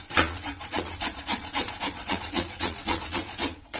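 Raw carrot being grated on a stainless steel box grater: a fast, even run of rasping strokes, about five a second, that stops shortly before the end.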